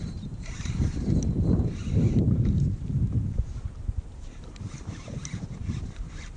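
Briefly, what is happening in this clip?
Wind rumbling on the microphone and water moving against a kayak hull, in slow swells.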